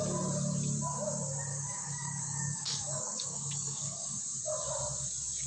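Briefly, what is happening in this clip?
Steady high-pitched insect chirring in the background.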